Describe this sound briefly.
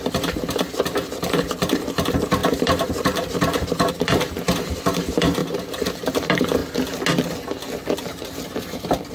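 Wooden spoon stirring and scraping thick, sticky melted marshmallow in a stainless steel saucepan: a run of irregular small clicks, with a few sharper knocks of the spoon against the pan. Under it there is a faint steady hum.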